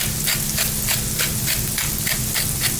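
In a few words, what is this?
salt dispenser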